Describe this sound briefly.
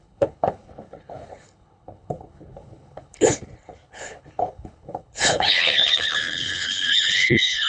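Plastic animal figurines knocking and tapping on wooden deck boards.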